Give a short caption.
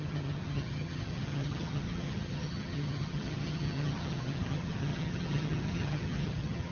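Canadian Pacific grain train's covered hopper cars rolling past on steel rails, with a steady low rumble from the wheels and trucks. Brief, faint high-pitched wheel squeals come through a few times.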